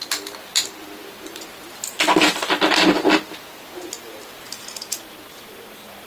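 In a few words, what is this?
toy parts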